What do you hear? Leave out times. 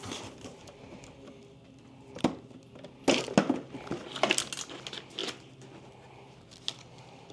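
Packing material being stripped off a new bicycle by hand: plastic wrap and foam crinkling and tearing in irregular bursts, with scattered sharp clicks and light knocks.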